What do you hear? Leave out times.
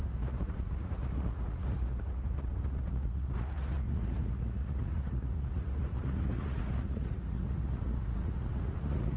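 Steady wind roar buffeting the microphone of a motorcycle ridden at speed, with a low rumble underneath.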